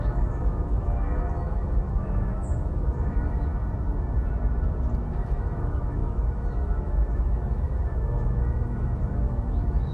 Rain, trains, clangy bells, autumn robin, ravens, stream from the Schöneberger Südgelände nature reserve, Berlin, Germany - Clangy bells, an autumn robin sings, fast train, distant helicopter
Nearer clangier bells begin. A distant robin sings – nice to hear in the cold autumn. A train passes at speed joined by a droning helicopter.
Deutschland, 28 November 2021